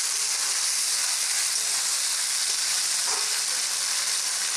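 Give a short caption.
Chicken and potato pieces frying in hot oil and masala in a kadai.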